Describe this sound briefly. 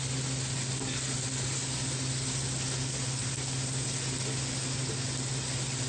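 Chicken pieces sizzling in hot oil in an aluminium frying pan, with a steady hiss. A metal utensil turning the pieces clinks against the pan now and then, and a steady low hum runs underneath.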